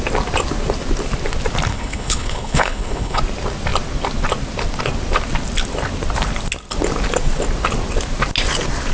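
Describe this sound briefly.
Close-miked chewing and mouth sounds of a person eating tteok-galbi (grilled minced-beef patty) and cabbage kimchi. A steady run of wet smacks and small snaps.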